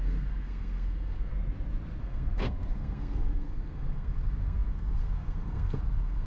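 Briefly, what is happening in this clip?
Hyundai Creta SUV heard from inside the cabin.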